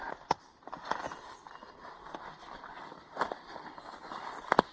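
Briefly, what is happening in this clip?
Footsteps of a person walking through forest undergrowth, crunching leaf litter and brushing low plants with many irregular soft steps and rustles.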